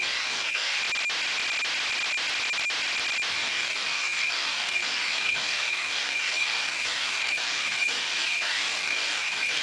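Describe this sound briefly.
Radio receiver hiss carrying a single steady beat tone: the continuous carrier of the COSMOS 2499 satellite downlink near 435.566 MHz, kept at one pitch as the tuning follows its Doppler drift. Faint irregular ticks sit in the hiss now and then.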